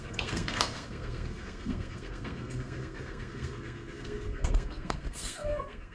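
A dog panting steadily close by, with a few sharp clicks and knocks about four and a half seconds in.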